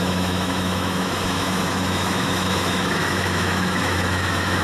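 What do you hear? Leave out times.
Rice combine harvester's diesel engine running steadily, its low hum pulsing in a regular beat.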